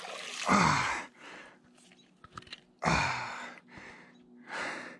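A man breathing hard and out of breath from fighting a large salmon on a rod: two loud sighing exhalations, about a second in and about three seconds in, and a fainter one near the end.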